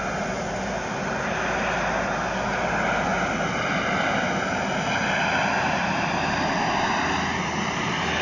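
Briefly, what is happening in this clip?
De Havilland Canada Dash 8-200 twin turboprop, Pratt & Whitney Canada PW123 engines, droning as it flies past low on its landing approach.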